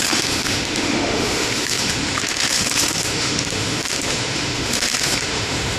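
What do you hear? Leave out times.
KT450 cucumber packaging machine running, with irregular crackling and crinkling of plastic wrapping film over a faint steady machine background.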